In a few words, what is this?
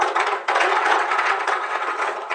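draw drum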